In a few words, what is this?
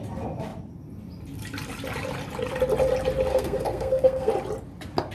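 water pouring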